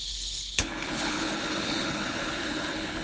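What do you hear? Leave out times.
Handheld kitchen gas torch.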